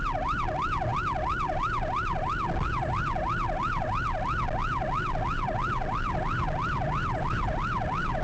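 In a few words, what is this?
police siren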